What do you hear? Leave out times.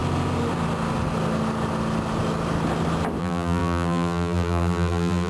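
John Deere 690B excavator's turbo diesel engine running steadily under working load while the machine digs and swings a loaded bucket. The engine note holds an even pitch.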